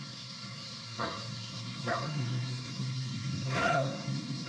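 Amplified steady sizzle of a brass saxophone deep-frying in hot oil, over a low sustained hum. Short pitched squeals, about four of them, come from the saxophone mouthpiece being blown.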